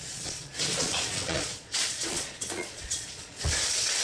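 Scattered knocks and rustles of someone rummaging through kitchen storage for food and handling a package of taco shells.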